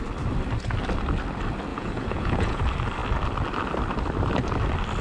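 Electric mountain bike riding a rough trail: wind buffeting the camera microphone over a steady rumble from the tyres, with scattered clicks and rattles.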